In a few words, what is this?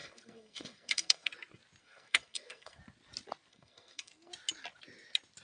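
walking poles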